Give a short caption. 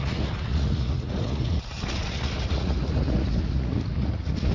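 Downhill mountain bike ridden fast over a rough, rocky trail: wind buffeting a helmet-camera microphone, with tyre rumble and the bike rattling and knocking over rocks and roots.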